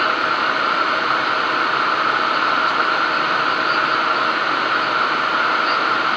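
Steady in-flight cockpit noise of a Cessna Citation twin-turbofan business jet: an even rush of airflow and engine noise, with a faint steady hum underneath.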